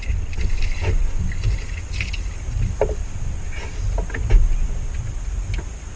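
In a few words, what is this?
fishing reel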